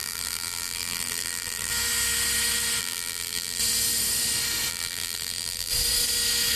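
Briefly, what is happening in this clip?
Radio-controlled model helicopter spooling up: after a faint steady hum.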